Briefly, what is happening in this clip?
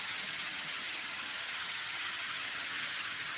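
N-gauge model train, a TOMIX 227 series, running on elevated viaduct track: a steady, hissing rolling noise of wheels on rails and the motor.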